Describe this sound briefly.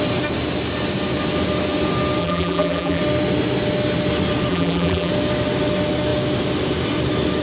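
CNC router's high-speed spindle carving a block of wood with a small carving bit: a steady whine over continuous cutting noise.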